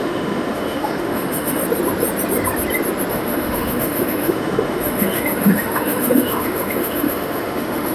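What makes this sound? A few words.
insect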